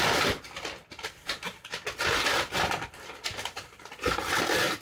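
Brown kraft paper crinkling and rustling in irregular bursts, several times over, as the paper wrapping is pulled and crumpled off a shipped potted plant.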